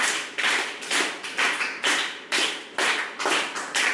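Hand clapping in a steady rhythm, about two claps a second. It is the cue in a pass-the-box game: the box keeps moving while the clapping goes on, and whoever holds it when the clapping stops must answer.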